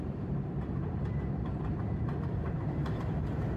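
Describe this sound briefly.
R68 subway train running on the tracks, wheels clattering over rail joints.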